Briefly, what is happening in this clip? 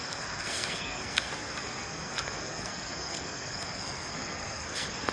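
Steady high-pitched insect chorus in forest undergrowth, with scattered brief sharp clicks and small crackles from hands handling fruit on a leaf.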